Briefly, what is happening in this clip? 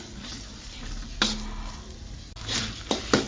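Metal spatula scraping and knocking against a stainless steel wok as a potato and sardine filling is stirred and fried, over a light sizzle.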